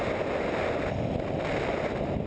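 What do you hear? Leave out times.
Steady wind rush on the onboard camera of a Skywalker 1900 RC plane in flight.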